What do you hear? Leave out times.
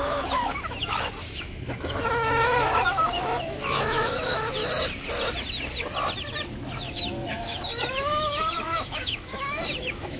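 Flock of hens clucking as they peck at feed, with chicks peeping in many short high notes.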